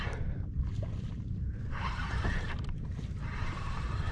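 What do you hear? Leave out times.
Spinning fishing reel being wound in.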